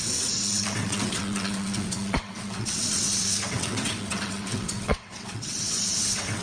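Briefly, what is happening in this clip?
Automatic nylon zipper film-sealing, hole-punching and pin-box machine cycling.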